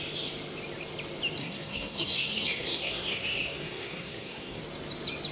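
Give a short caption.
Songbirds singing: several phrases of quick, mostly falling high notes, one after another, over a faint steady low hum.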